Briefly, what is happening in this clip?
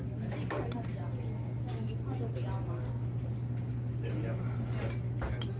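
Metal fork and spoon clinking and scraping against a ceramic plate during a meal, in many short sharp clicks.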